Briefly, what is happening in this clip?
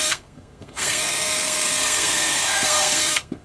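Electric drill with a small bit boring holes through the thin wooden end of a cigar box.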